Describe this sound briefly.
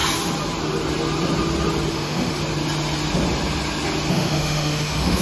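Automatic weighing filling machine and its conveyor line running: a steady machine hum.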